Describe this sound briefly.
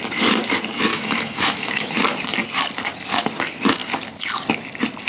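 Close-miked eating of a large meringue cookie.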